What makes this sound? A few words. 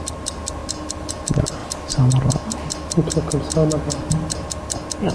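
countdown timer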